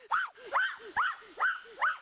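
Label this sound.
animal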